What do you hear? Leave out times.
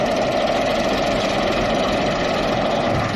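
Massey Ferguson tractor's diesel engine running, working the trolley's hydraulic tipper as it dumps a load of soil.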